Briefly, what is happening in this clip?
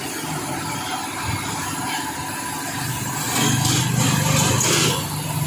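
A few sharp knocks.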